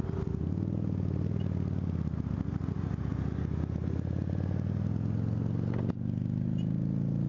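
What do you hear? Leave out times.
Harley-Davidson V-Rod Muscle's liquid-cooled V-twin with Vance & Hines Competition Series slip-on exhausts, pulling away and riding through city traffic, its note rising and falling in pitch several times as the rider accelerates, shifts and rolls off. Heard through a microphone inside the rider's helmet.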